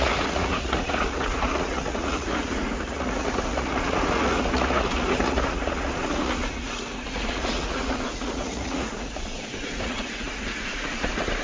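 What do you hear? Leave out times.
Mountain bike riding fast down a dirt trail: tyres rolling on packed dirt and the bike rattling over bumps, with steady wind noise on the microphone.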